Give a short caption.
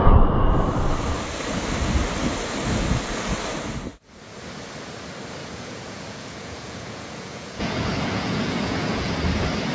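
Steady rushing of a small waterfall and its plunge pool.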